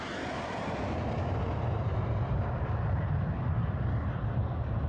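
A MiG-17F jet fighter's afterburning turbojet roars past low in afterburner. The loud hiss is strongest at the start, then eases into a deep, steady rumble as the jet passes.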